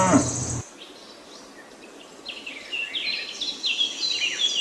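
A cow's moo trailing off in the first second over a steady high insect chirr. From about halfway, birds chirp repeatedly in quick, downward-sliding high notes.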